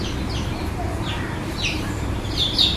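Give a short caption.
Indian country-chicken (naattu kozhi) chicks peeping.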